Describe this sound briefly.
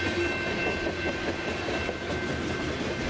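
Freight train rolling past, its cars' wheels clicking over the rails steadily, with several steady high-pitched ringing tones from the wheels and rails.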